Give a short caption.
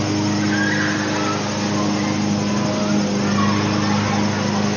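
Outdoor ambience: a low steady hum with faint bird chirps here and there.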